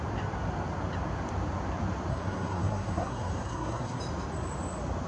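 Steady outdoor background: a low rumble of distant traffic under an even hiss, with a few faint ticks.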